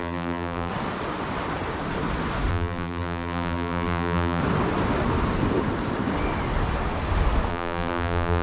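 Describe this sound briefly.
Sea water washing against shoreline rocks, with wind gusting on the microphone a few times.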